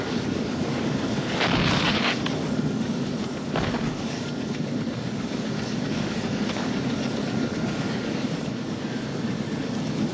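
A helicopter running steadily on the ground with its rotor turning, a continuous engine-and-rotor rush. A short louder burst about one and a half seconds in.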